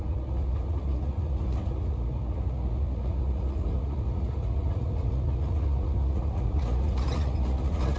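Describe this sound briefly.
A Scania N250UD double-decker bus under way, heard from on board: its five-cylinder diesel engine runs steadily under road noise.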